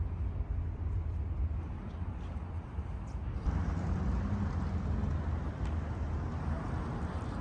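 Road traffic noise: a steady, low rumble of motor vehicles that gets louder about three seconds in.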